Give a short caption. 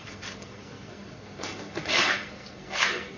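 A brush scrubbing oil paint across a stretched canvas on an easel: several short swishes of a stroke each.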